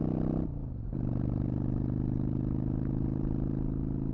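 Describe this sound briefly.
Honda Shadow VT600's V-twin engine under way.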